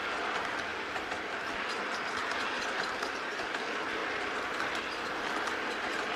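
O gauge three-rail model freight train's boxcars rolling past close by: a steady rumble of metal wheels on the track with frequent irregular clicks.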